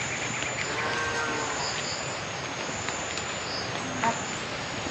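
Insects trilling in one thin, high, steady tone that breaks off and starts again every second or so, over a steady even hiss, with a few faint clicks.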